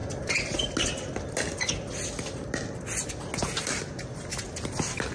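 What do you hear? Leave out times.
Pickleball paddles striking a plastic pickleball back and forth in a doubles rally.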